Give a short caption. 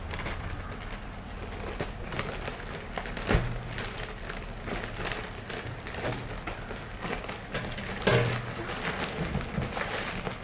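Thin plastic courier mailer bag crinkling and rustling as it is handled and cut open with scissors, with many small sharp crackles.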